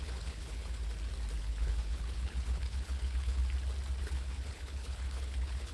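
Steady rain falling, with scattered small drips, over a low steady rumble.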